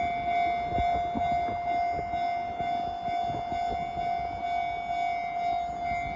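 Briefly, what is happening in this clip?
Japanese railway level-crossing warning bell starting to ring as the crossing lights come on, a loud steady repeating tone that warns of an approaching train.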